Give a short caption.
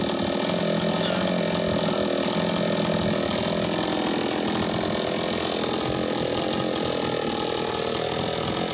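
Petrol chainsaw's two-stroke engine idling steadily.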